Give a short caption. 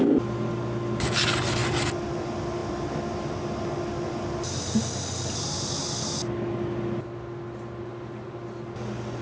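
Knife-making workshop sounds across several cuts.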